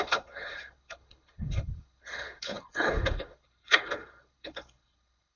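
Hands working a battery hold-down into place on a car battery: irregular small clicks and knocks of metal and plastic, with two dull thuds about a second and a half and three seconds in.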